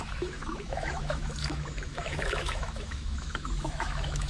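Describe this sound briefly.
Paddle strokes moving a Moken 12.5 V2 kayak along a river: irregular small splashes.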